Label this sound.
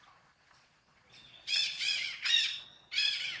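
animal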